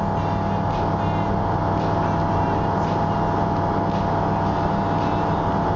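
An Aeroprakt A22L2 ultralight's Rotax 912 four-cylinder engine and propeller running steadily at full power in the climb after takeoff, heard from inside the cockpit as a steady drone.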